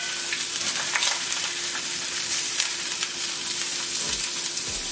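Salmon fillets and diced onions sizzling steadily in a hot pan that is not nonstick, with a few short scrapes and taps of a plastic slotted spatula as the fillets are turned over and their stuck skin is pried loose.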